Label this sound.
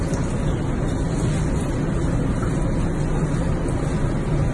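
running water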